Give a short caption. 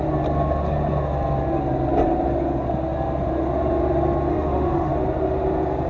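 Massey Ferguson 3115 tractor engine running steadily under load.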